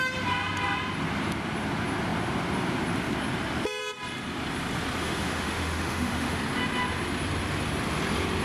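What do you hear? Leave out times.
Eicher transit concrete mixer truck's diesel engine running as it works round a hairpin bend, with traffic noise.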